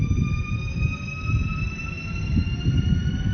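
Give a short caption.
Škoda Vagonka 10Ev (ČD class 661 InterPanter) electric multiple unit pulling away from the platform.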